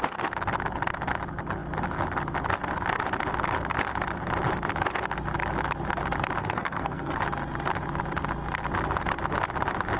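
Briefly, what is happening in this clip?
Lawn tractor engine running steadily while a towed spike aerator rattles and clatters without a break as its tines roll through the turf, rough and bumpy over the ground.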